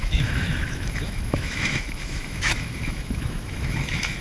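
Wind buffeting the microphone, a steady low rumble, with a single sharp click about two and a half seconds in.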